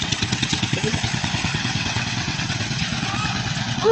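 A small engine running at a steady, rapid putter, with a higher clatter on top that fades out after about a second while the low, even pulsing carries on.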